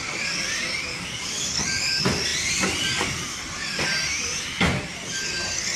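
Radio-controlled model stock cars racing on a carpet track, their motors whining and rising in pitch again and again as they accelerate out of the bends. A few sharp knocks cut in, the loudest about two seconds in and near four and a half seconds in.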